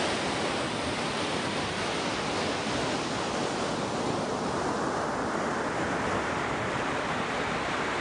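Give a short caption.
Ocean surf breaking and washing onto a sandy beach.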